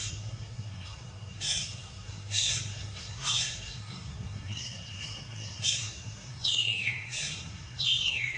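Bird calls: a run of short, high squawks that fall in pitch, about one a second, then two longer calls sliding downward near the end. A steady low rumble runs underneath.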